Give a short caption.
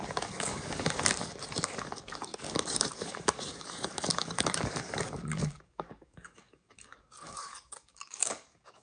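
A person biting into and chewing thick, hard kettle-cooked potato chips with crisp crunches. The crunching comes in bouts.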